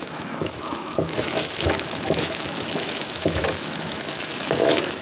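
Dakgalbi sauce, rice and kimchi sizzling on a hot griddle pan, with soft scrapes and small taps as a silicone spatula stirs the rice into the sauce. One sharper tap comes about four and a half seconds in.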